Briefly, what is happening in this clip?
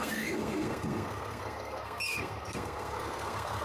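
Truck diesel engine idling steadily, with a series of metal clanks and bangs from the steel service-body compartment doors being opened, shut and latched.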